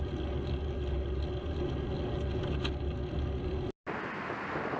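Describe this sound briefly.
Bicycle-mounted camera riding along a road.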